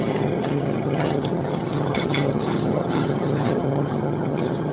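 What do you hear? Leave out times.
Chewing and crunching a mouthful of graham-cracker s'more.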